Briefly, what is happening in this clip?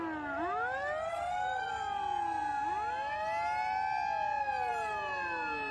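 Several Japanese fire and rescue trucks' sirens wailing together out of step.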